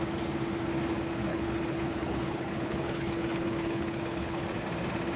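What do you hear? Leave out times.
Honda ST1300's V-four engine idling steadily, a constant even hum.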